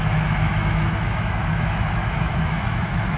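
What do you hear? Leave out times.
Rice combine harvesters' engines running steadily as the machines harvest, with a thin high whine that drifts slowly in pitch above the engine note.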